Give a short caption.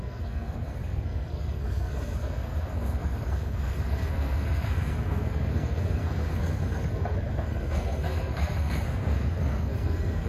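Freight train cars rolling past on the rails.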